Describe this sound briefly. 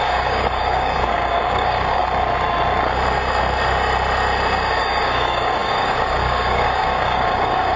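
Radio-controlled helicopter's motor and rotor running in flight, heard from a camera mounted on the helicopter: a steady high whine that wavers slightly in pitch.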